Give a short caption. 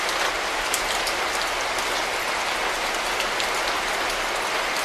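Steady falling water like a rain shower: an even hiss with scattered droplet ticks.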